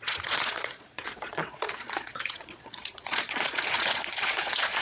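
Plastic snack packaging being handled and crinkling: irregular crackles, sparse at first and getting busier in the second half.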